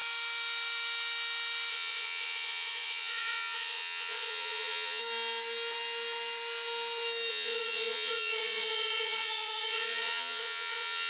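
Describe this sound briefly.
Electric power tool working wood: a steady motor whine with the scraping, rubbing sound of the wood against it, the pitch sagging slightly now and then as it takes load.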